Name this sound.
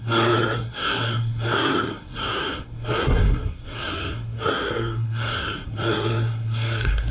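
breathing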